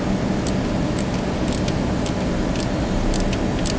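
Light, irregular metallic clicks about twice a second from a hand wrench working a bolt on a car's alternator mounting, over a steady low hum.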